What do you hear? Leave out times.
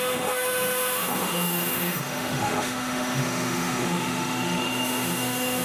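CNC router spindle at about 20,000 rpm milling 2 mm FR4 glass-fibre board with a 2 mm diamond-cut carbide cutter, over the steady running of the dust-extraction vacuum.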